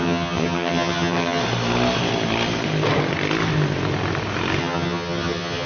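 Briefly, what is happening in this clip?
ATV engine running close by, its pitch rising and falling as it revs while pushing snow with its plow blade.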